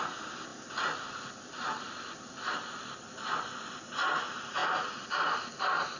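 Sound-decoder steam exhaust chuffs of a Graham Farish N gauge N Class locomotive, played through a Loksound Micro decoder's sugar cube speaker. The chuffs come about one a second at first, then about three and a half seconds in they quicken to roughly two a second and grow louder as the locomotive picks up speed.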